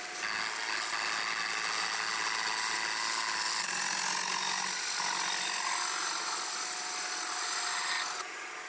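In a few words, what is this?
milling machine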